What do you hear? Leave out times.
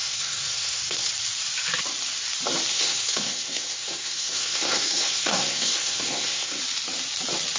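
Chopped onions sautéing in a little coconut oil in a nonstick frying pan, a steady sizzle.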